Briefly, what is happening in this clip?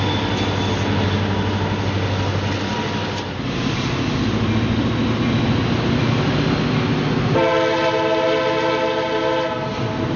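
Diesel road locomotive passing at low speed.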